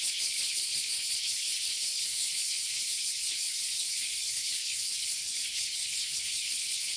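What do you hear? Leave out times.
A dense chorus of Japanese cicadas, bear cicadas (kumazemi) and oily cicadas (aburazemi), buzzing continuously in a high-pitched, rapidly pulsing drone.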